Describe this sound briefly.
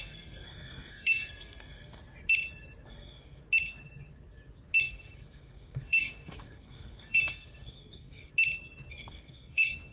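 Handheld metal detector beeping.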